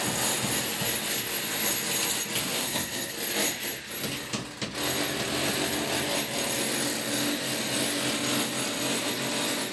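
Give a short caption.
Handheld electric power tool running hard in long stretches, with a steady high whine over a dense grinding-rattling noise.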